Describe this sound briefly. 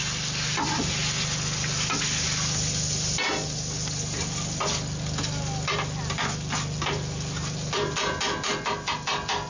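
Chopped lamb sizzling on a steel flat-top griddle while a metal spatula scrapes and taps the steel.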